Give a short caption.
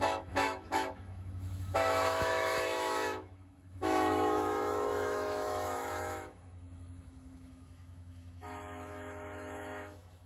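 BNSF SD70ACe diesel locomotive's multi-chime air horn sounding a horn salute.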